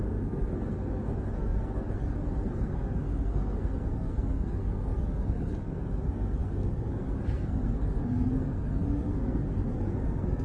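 Steady running rumble of an X10 electric commuter train heard from inside the carriage, wheels rolling on the track. In the last few seconds a faint whine rises slightly in pitch.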